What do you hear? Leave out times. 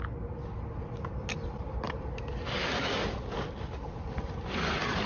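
Hand trowel scooping and scraping potting soil in a plastic plant pot.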